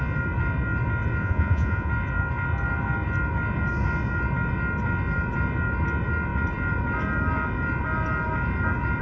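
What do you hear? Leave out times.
Railroad crossing bells ringing continuously as the crossing signals activate, several bells sounding together, with a low rumble underneath.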